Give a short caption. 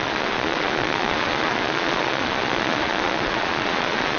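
Steady rush of a river flowing over rocks.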